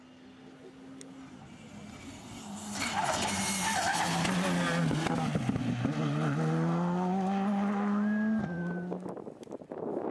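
Rally car engine at full throttle, climbing in pitch through the gears as the car comes through, loudest from about three seconds in, then cutting off sharply near nine seconds in.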